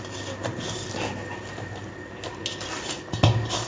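Oiled ragi dough being kneaded by hand in a stainless steel bowl: faint soft squishing and patting, with one louder low thump near the end.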